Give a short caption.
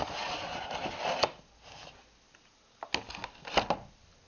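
Cardboard box and a clear plastic insert being handled as a boxed vinyl figure is taken out: rustling, scraping and sharp clicks in three spells.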